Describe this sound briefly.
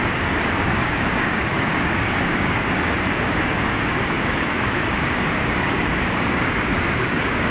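Mountain stream rushing and splashing over boulders in small cascades.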